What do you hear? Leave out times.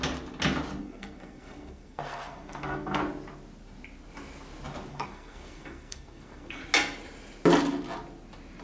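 Irregular clunks, knocks and rattles of drum-kit hardware being handled and adjusted, stands and mounts loosened, moved and tightened.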